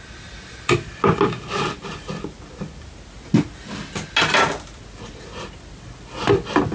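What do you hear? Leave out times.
Scattered knocks, taps and clicks of a wooden rocker, a plywood jig board and a quick-grip bar clamp being handled and set down on a table saw's metal top. The bumps come irregularly, with short quiet gaps between them.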